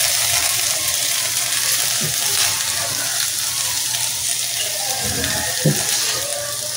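Chicken karela curry faintly sizzling in a hot non-stick frying pan while a silicone spatula scrapes and scoops it out onto a plate, with a few soft knocks.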